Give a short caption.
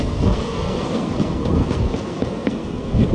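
A kitchen knife chopping fresh green herbs on a wooden cutting board.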